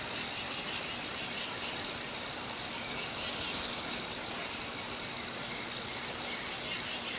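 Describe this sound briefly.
Insects chirping in rapid pulsed trains, high-pitched and steady.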